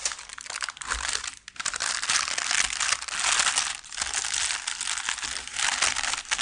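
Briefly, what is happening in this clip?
Baking parchment crinkling and rustling loudly as it is handled and peeled off a baked sponge sheet.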